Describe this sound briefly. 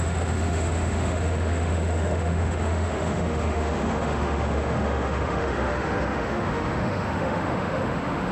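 V/Line A class diesel-electric locomotive approaching at low speed.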